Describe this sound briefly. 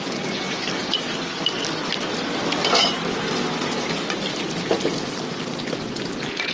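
Eggs deep-frying in a wok of hot oil.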